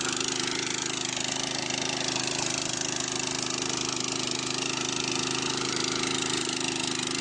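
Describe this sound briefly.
Tiger GT800 mini power tiller's 208 cc single-cylinder four-stroke engine running steadily under load as its rotary tines churn soil.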